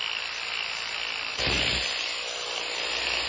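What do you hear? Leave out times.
Angle grinder fitted with a sanding disc on a backing pad, running with a steady whine as it sands the bare wood of an old tree-trunk slab.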